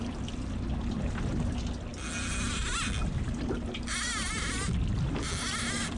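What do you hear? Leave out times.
Boat's twin outboard motors running with a low steady hum under water washing along the hull. Several short, high-pitched rasping bursts cut in.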